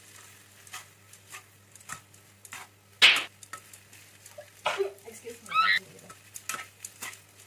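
Tongs tossing spaghetti in a small rectangular frying pan: scattered clicks and scrapes of metal against the pan over a faint sizzle, with one louder clack about two and a half seconds in.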